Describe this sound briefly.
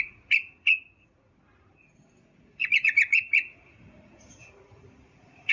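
Yellow-vented bulbul giving short bursts of rapid chattering calls, about seven bursts with pauses between them.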